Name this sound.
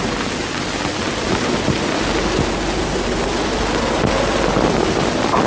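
thunderstorm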